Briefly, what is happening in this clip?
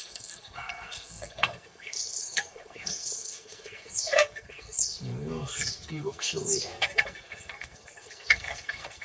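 Metal clinks and knocks as a new clutch plate and clutch cover are handled and offered up to an engine flywheel.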